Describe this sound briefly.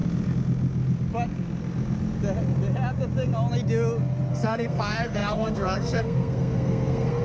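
Supercharged Sea-Doo RXT-X 300 jet ski running at speed, its engine a steady low drone under rushing water and wind.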